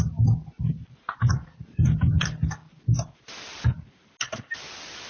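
A string of irregular soft clicks and low knocks over about five seconds, each cut off sharply into dead silence. They stop shortly before the end, when a steady faint hiss returns.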